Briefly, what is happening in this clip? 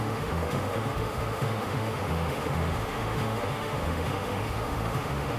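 A truck engine running steadily with a low rumble.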